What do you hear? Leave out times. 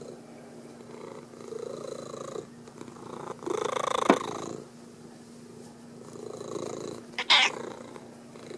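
Tabby cat purring while being stroked.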